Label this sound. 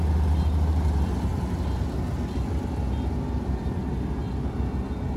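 combine harvester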